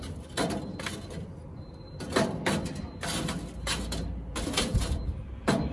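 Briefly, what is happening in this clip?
Charcoal briquettes clinking, knocking and scraping against each other and the grill's steel firebox as they are moved with a metal tool.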